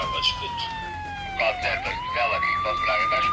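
Fire engine siren wailing: a steady high tone that slides slowly down over about two seconds, then swoops quickly back up and holds.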